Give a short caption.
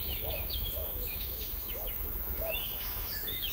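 Chorus of wild birds singing, many short chirps and trills overlapping throughout, over a steady low rumble.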